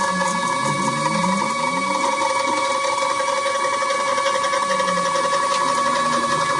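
Stepper motors driving the Z-axis of a DIY Hypercube Evolution 3D printer, raising the print bed on its threaded rods: a steady whine of several tones over a lower wavering hum.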